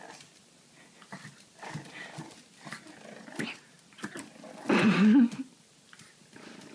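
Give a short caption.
French bulldog puppy growling and grunting softly at his own reflection in a mirror.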